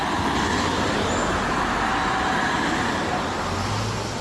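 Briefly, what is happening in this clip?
Street traffic: cars passing on a city street.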